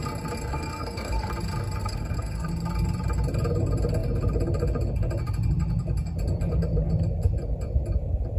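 Table saw coasting down after being switched off: the motor and blade's whine fades, its higher tones dying away about seven and a half seconds in and leaving a low rumble as the blade slows toward a stop.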